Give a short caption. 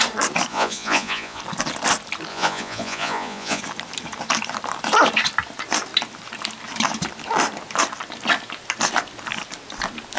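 Labrador puppies lapping and slurping milk from a stainless steel saucer dish in clumsy first tries at drinking from a dish, with many small irregular clicks and taps of mouths and paws against the metal.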